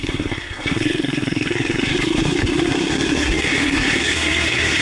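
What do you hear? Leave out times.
Honda TRX250EX sport quad's single-cylinder four-stroke engine running while riding a rough trail.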